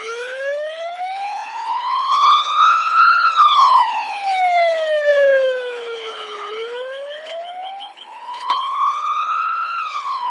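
Ambulance siren on wail, sliding slowly up and down in pitch, about three seconds each way, over two full cycles. It is loudest about three seconds in, with a few short knocks later on.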